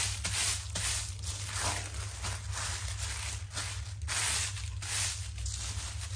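Thin plastic carrier bag crinkling and rustling in irregular swishes as hands smooth it flat and fold it lengthwise, over a low steady hum.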